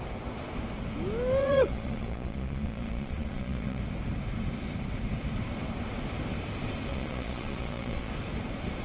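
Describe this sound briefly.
Wind rushing over the camera microphone in paraglider flight: a steady, deep buffeting rumble.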